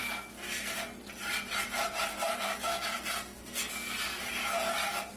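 Mini wire whisk scraping round and round a cast iron skillet as it stirs a thick flour-and-oil roux being cooked to brown, in many quick strokes.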